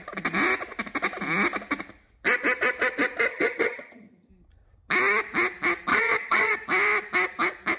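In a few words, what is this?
duck call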